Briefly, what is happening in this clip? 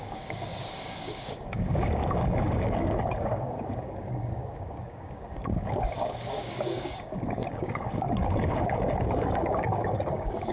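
Scuba regulator breathing heard underwater.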